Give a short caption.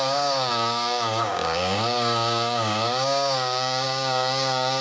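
Stihl 070 two-stroke chainsaw cutting through a mango trunk under load, its engine pitch wavering as the chain bites.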